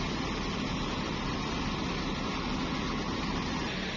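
Intercity coach buses idling close by: a steady diesel engine and air-conditioning drone. A low steady hum joins near the end.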